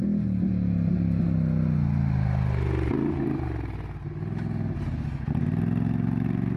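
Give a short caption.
Polaris Sportsman 1000 ATV engine through an RJWC aftermarket exhaust, revving up and down in repeated surges.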